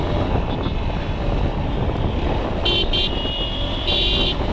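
Motorcycle riding along with a steady low rumble of engine and wind. About three seconds in, a horn gives two quick toots, then one longer toot a second later.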